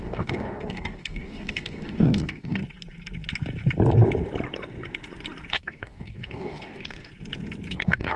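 Underwater sound picked up by a camera in its housing: a faint crackle of many small clicks, with a few muffled low gurgles, about two and four seconds in.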